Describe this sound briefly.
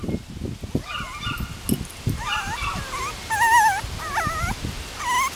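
Five-week-old Miniature Pinscher puppies whimpering and whining.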